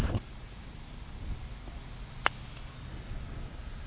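A single crisp click of a 7-iron striking a golf ball for a low bump-and-run chip, about two and a half seconds in, over a steady low outdoor rumble.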